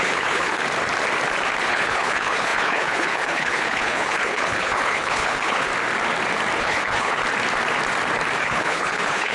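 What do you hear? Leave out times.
Concert audience applauding steadily, a dense continuous patter of many hands clapping.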